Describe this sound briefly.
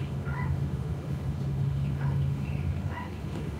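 Geese honking, a string of short arched honks repeating throughout, over a steady low hum.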